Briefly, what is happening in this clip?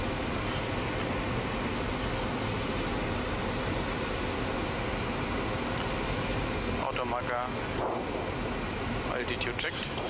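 Steady flight-deck noise of a Boeing 737-700 in flight on approach: an even rush of airflow mixed with its CFM56 jet engines running at constant power, with a thin steady high tone over it.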